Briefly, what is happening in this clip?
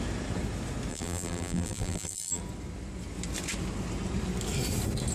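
Scattered metallic clicks and clinks as tools and brake parts are handled at a bus's disc brake caliper.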